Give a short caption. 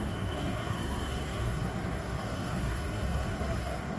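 Boyar Schultz Challenger Deluxe surface grinder running, its wheel taking a light half-thousandth cut on a steel workpiece while the table is hand-cranked back and forth. A steady machine hum throughout.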